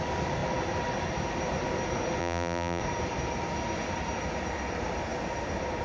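Regional train hauled by an E464 electric locomotive passing at moderate distance: a steady rolling rumble of wheels on rail with a faint steady whine over it.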